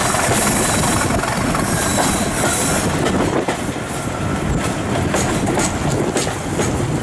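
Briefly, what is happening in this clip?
English Electric Class 37 diesel locomotive D6948 working a train, heard from an open window of a carriage behind it, with the clatter of the coach wheels.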